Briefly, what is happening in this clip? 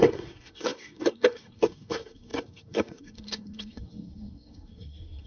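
Plastic candy jar handled.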